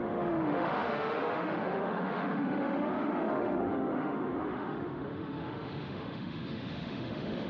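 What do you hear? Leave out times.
Jet fighter engines running at full power on takeoff, a loud, steady roar.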